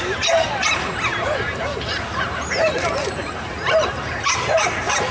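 Dog barking and yipping in short, sharp barks repeated every half second or so.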